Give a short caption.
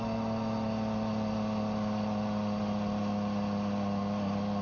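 Yamaha MT-09 Tracer's three-cylinder engine running through an Akrapovič titanium exhaust under way.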